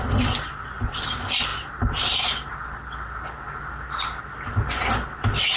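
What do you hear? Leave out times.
A spatula scraping ointment into a 2-ounce ointment jar, pressing it down and around the sides to work out air pockets: a string of short, soft scrapes at an uneven pace.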